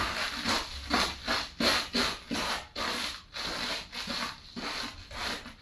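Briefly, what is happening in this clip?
Chips crunching and crackling under Converse sneakers as they are stepped on and ground, a dense run of sharp crackles in quick, irregular succession.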